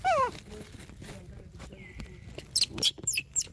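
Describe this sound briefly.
Baby macaques squealing over a corn cob held out by hand.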